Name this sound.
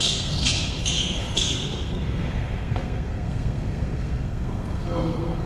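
basketball game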